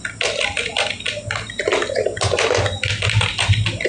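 Keys of a computer keyboard being typed in an uneven run of clicks with short pauses between them, fairly quiet.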